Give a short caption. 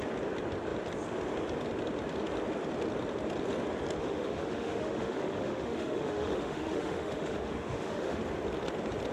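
Large-scale garden-railway model freight train rolling past on brass track.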